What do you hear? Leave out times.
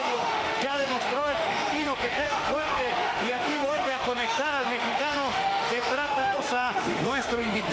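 Televised boxing broadcast: men's voices talking continuously over arena crowd noise, with a few sharp knocks.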